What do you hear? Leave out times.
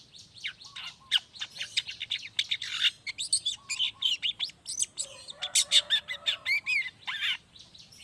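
Juvenile long-tailed shrike (cendet trotol) twittering in fast, chattering runs of high chirps and squeaky notes. This is the rapid 'ngriwik' twitter that fanciers play to get other young shrikes singing. The bursts come one after another, with short pauses.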